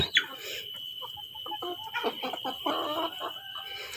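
Chickens clucking in a run of short, quick notes, with a sharp knock just at the start.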